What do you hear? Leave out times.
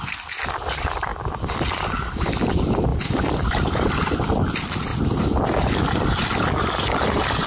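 Shallow seawater sloshing and splashing as a German shepherd wades through it along the shoreline.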